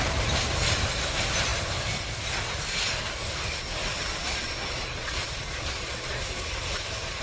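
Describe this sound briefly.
Freight train of tank cars rolling past.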